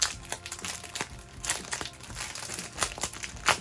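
Crinkling of the clear plastic wrap around printed paper-craft template sheets as they are handled, a run of irregular crackles.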